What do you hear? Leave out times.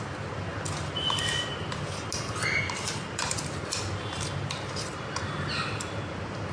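Steel spoon scraping and tapping against a steel mixer-grinder jar: a scattered run of sharp metallic clicks with short high squeaks. A faint low hum runs underneath.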